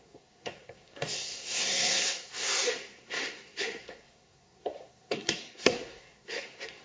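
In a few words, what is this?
drill-driver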